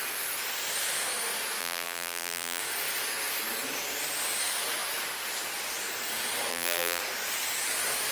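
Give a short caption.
1/10-scale electric RC sprint cars racing on a dirt oval: a high-pitched motor whine that rises and falls over and over as the cars lap, over a steady hiss of tyres and track noise.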